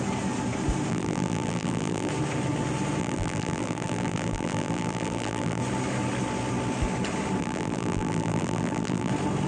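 A train running along the track: a steady rumble and hum with wheels clacking over rail joints in pairs, a pair about every three and a half seconds.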